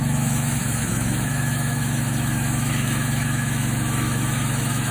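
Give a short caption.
The Briggs & Stratton petrol engine of a portable swing-blade sawmill runs steadily as the blade saws along a Douglas fir log.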